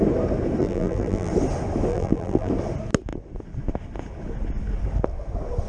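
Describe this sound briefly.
Electric passenger train running at speed, heard from inside the carriage: a steady rumble of wheels on the track.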